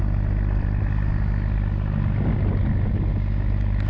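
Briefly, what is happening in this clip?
Fishing boat's engine running steadily with a deep, even hum.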